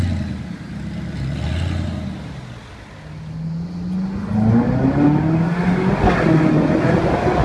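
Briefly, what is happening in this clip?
Supercar engines idling and revving. There are sharp throttle blips.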